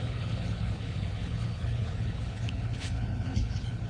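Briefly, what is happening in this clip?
Vehicle engines running with a steady low rumble.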